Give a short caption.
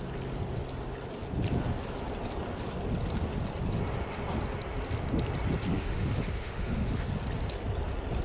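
Wind buffeting a bicycle-mounted action camera's microphone while riding, with low road rumble and scattered small clicks and rattles.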